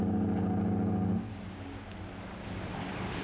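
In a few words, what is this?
ship horn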